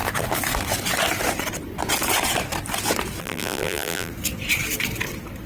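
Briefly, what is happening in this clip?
Cardboard smartwatch box and paper insert being handled and opened by hand: repeated rustling and scraping of paper and card with short sharp knocks.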